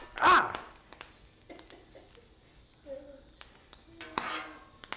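Diced ham and vegetables sizzling and popping on a hot steel flat-top griddle, with sharp clicks from the popping fat and metal spatulas scraping and tapping the plate. About half a second in comes a short voiced exclamation without words, the loudest sound.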